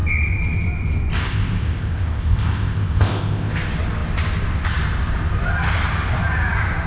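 Ice hockey play around the net: sticks and puck knocking and clacking several times, over a steady low rumble in the rink. A short steady high tone sounds in the first second, and a wavering tone, like distant shouting, near the end.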